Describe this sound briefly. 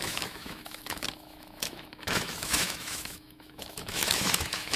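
Paper crinkling and rustling in irregular bursts from a McDonald's paper takeaway bag, wrappers and napkins being handled as the meal is unpacked, with a faint steady hum underneath.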